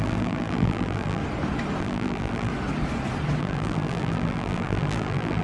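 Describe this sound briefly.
Steady low hum of an Airbus A319's cabin ventilation with the aircraft parked after landing, holding a constant low tone.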